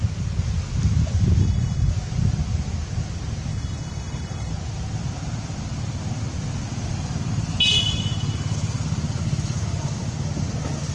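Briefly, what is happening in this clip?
Steady low outdoor rumble.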